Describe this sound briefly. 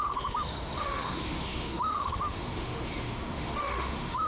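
Dove calling.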